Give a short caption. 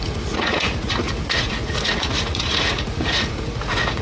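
Eating sounds: chewing.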